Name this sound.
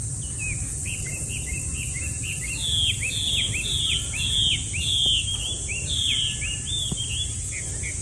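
bird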